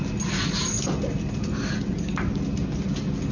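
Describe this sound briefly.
A dog and a cat play-fighting on a tile floor: scattered scuffles and clicks of paws and claws on the tiles, with a few short noises from the dog, over a steady low hum.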